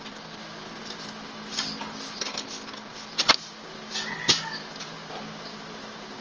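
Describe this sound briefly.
Sharp clicks and light knocks from the parts of a grass cutter's recoil starter, its pulley and starter cord, being handled.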